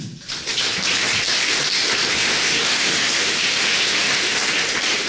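An audience of a few dozen people applauding, the clapping starting about half a second in and holding steady.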